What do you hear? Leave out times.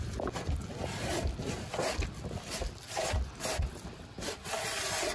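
A hand squeezes and kneads an oil-moistened spice paste on a steel plate, making irregular wet rubbing and squishing strokes against the metal.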